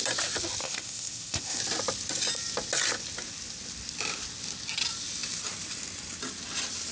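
Oiled salmon steaks sizzling faintly on a wire grill over charcoal, with scattered crackles and clicks; the sharpest snap comes about two and a half seconds in.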